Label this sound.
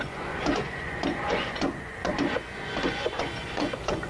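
hammering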